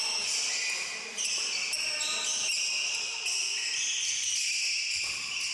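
Court shoes squeaking on a wooden sports-hall floor during badminton play: high-pitched squeals that change pitch and overlap almost without a break, with a few dull thuds of footsteps.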